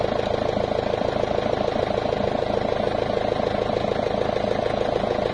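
Forklift engine running steadily with a fast, even pulse while the hydraulics raise the mast under remote control.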